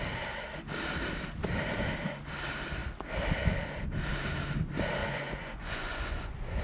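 A person breathing hard in quick, even breaths, as from the exertion of climbing, with wind rumbling on the microphone.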